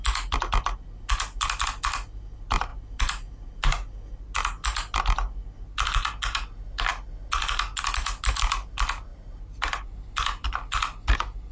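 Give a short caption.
Typing on a Tentaku mechanical-switch calculator with GMK keycaps over a mix of lubed Gateron Brown and clicky Kailh Box White switches: sharp key clacks in short quick runs with brief pauses between them.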